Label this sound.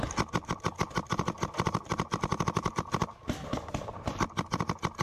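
paintball marker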